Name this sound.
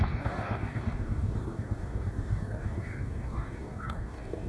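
engine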